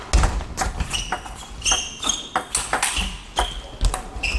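Table tennis rally: the celluloid-type plastic ball clicking crisply off rubber-faced bats and the table, roughly two to three hits a second, with short high squeaks of players' shoes on the court floor.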